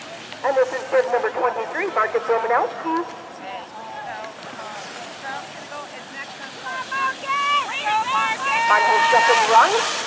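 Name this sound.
voices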